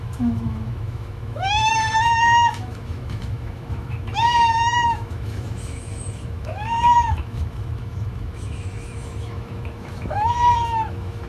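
Hungry domestic cats meowing for food: four long meows a couple of seconds apart, each rising and then falling in pitch, with a short quieter mew near the start and another near the end.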